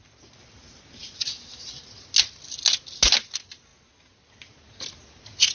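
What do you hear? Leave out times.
Dry firewood sticks on a smouldering three-stone hearth giving a few sharp, scattered wooden clicks and snaps.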